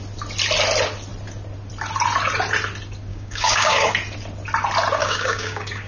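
Water poured from a plastic filter jug into a glass and tipped from the glass into a stainless steel pot of sugar, in several short pours one after another: three glasses of water being measured out for sugar syrup.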